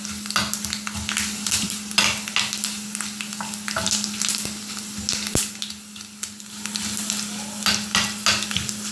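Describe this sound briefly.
A tempering of garlic, dried red chillies, curry leaves and fennel seeds frying in coconut oil in a small pan: sizzling with many irregular crackling pops, while a steel ladle stirs and taps against the pan. A steady low hum runs underneath.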